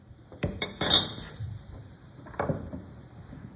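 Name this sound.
hammer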